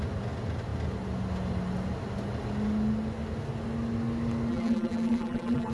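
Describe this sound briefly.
Transit bus engine and drivetrain running under way, heard from inside the bus, with a steady whine over the engine's rumble.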